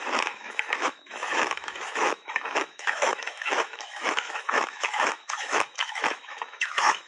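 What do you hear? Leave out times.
Thin ice chips coated in milk and matcha powder being chewed close to the microphone: rapid, dense crunching and crackling, with a couple of brief lulls. A faint steady high whine runs underneath.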